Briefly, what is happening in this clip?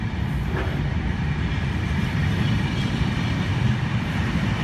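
Long freight train of open box wagons rolling past, a steady rumble of wheels on the rails.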